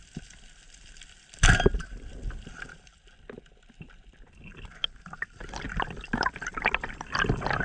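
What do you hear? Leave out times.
Underwater sounds picked up by a diver's camera.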